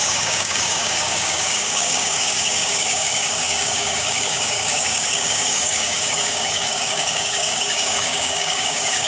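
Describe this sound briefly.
Hose-fed gas torch burning with a steady hiss while heating a copper radiator tank for soldering.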